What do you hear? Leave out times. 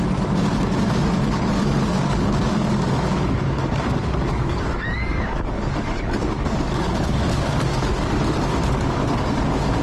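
Wooden roller coaster train running at speed on wooden track: the wheels give a steady, loud rumble and clatter.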